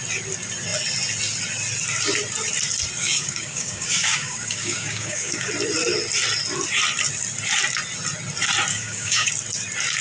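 A bare hand mixing rice flour, wheat flour, ground spices and water into a pakora batter in a bowl, making faint, irregular wet squishing and squelching sounds.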